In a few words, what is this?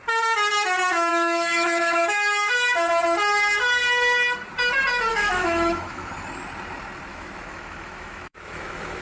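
bus horn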